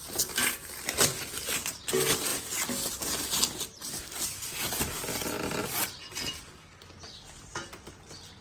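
Plastic wrapping rustling and crinkling as a monitor stand is unwrapped and pulled out of its polystyrene foam packing, with a few brief squeaks about two seconds in and around five to six seconds in. It quietens near the end.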